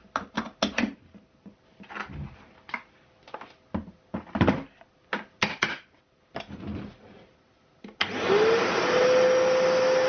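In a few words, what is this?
vacuum cleaner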